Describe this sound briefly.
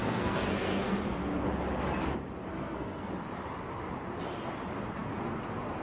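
Busy city street traffic: a steady wash of passing vehicles.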